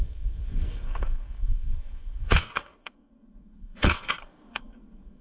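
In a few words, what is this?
duck call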